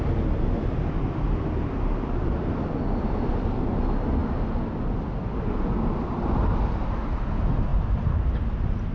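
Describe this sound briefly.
Road traffic.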